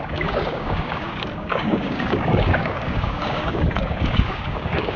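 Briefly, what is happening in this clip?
Kayak being paddled: a double-bladed paddle dipping and splashing and water rushing along the hull, with wind buffeting the microphone.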